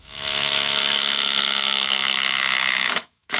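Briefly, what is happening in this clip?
Milwaukee M18 Fuel cordless impact driver hammering a half-inch by ten-inch lag bolt into a treated timber: a long run of rapid impacts.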